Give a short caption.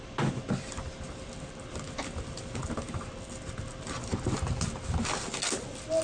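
Cardboard trading-card boxes being handled on a tabletop: irregular taps, scrapes and knocks as they are picked up, turned and set down.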